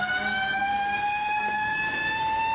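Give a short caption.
Fire engine siren wailing over the truck's engine.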